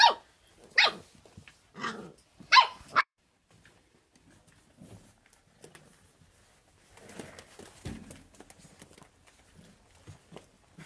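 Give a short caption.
Eight-week-old puppies play-fighting.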